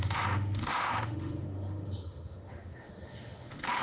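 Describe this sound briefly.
An RC boat's Racerstar brushless motor blipped on the throttle in short bursts, spinning the drive with the boat out of water, with a whirring rattle on each burst.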